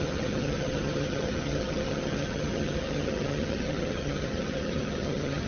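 Heat pump air handler's PSC blower motor running steadily: an even whoosh of moving air with a low hum and a faint steady tone.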